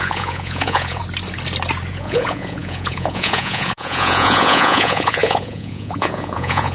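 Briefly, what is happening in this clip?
Hands splashing and rubbing food in a metal bowl of water.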